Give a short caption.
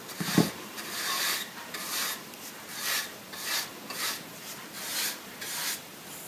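A flat paintbrush stroking thick white acrylic paint onto bare, new pine crate slats: a dozen or so short, faint rasping brush strokes.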